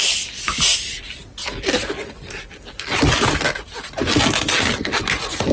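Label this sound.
balloon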